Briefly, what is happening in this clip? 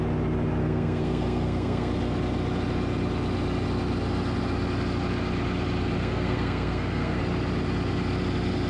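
Frick circular sawmill running steadily: the drone of the engine driving the belts and the spinning blade.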